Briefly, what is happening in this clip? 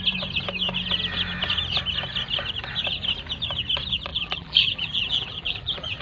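A flock of three-week-old gamefowl chicks peeping nonstop, many short high chirps overlapping into a constant chatter.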